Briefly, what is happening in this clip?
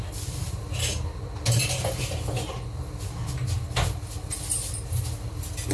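Household items being put away in a kitchen: a cupboard and utensils knocking and clattering.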